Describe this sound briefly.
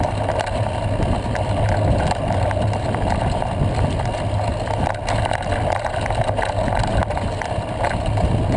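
Steady rushing wind on the microphone and tyre rumble on a dirt road while riding behind a cyclist.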